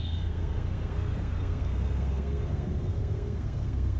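Steady road traffic noise with a deep, even rumble from cars and a motorised tricycle close by. A brief high-pitched tone sounds at the very start.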